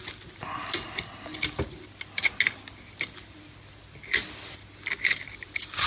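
Screwdriver prying the circlip off the clutch shaft of a small ATV engine: scattered light metal clicks and scrapes, with a sharper click about four seconds in.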